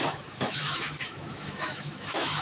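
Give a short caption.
Gloved hand kneading and squeezing raw minced meat with rice and carrot in a glass bowl: soft, irregular squelching.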